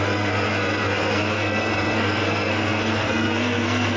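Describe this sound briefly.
Byzoo vacuum blender running on its auto-blend program without vacuum, its motor and blades puréeing tomatoes, peppers and herbs into a thick liquid: a loud, steady whir with a faint high whine that climbs slightly.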